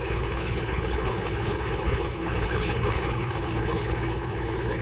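Tractor diesel engine running steadily under load as it hauls the trenching machine out of the field.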